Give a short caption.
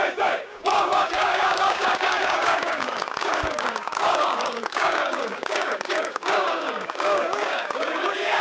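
A large group of schoolboys shouting a war cry in unison.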